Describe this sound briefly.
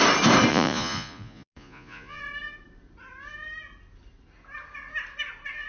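A cat meowing several times in short calls that bend up and down in pitch. Before and after them come loud noisy bursts.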